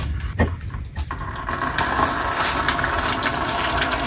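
Automatic transmission fluid pouring off the back edge of a loosened 68RFE transmission pan into a drain pan. It runs as a steady splashing stream from about one and a half seconds in, after a few light clicks.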